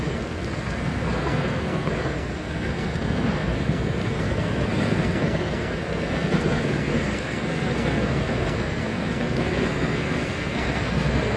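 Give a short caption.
Steady rain in a thunderstorm, with a low rumble underneath and cars passing on the wet road.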